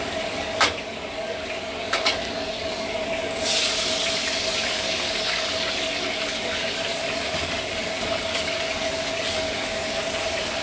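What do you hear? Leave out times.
Food deep-frying in a kadai of hot oil.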